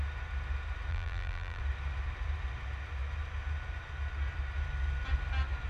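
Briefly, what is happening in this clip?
Steady low rumble of a Scania show truck driving in a slow parade, mixed with wind buffeting on the microphone. Truck horns toot now and then.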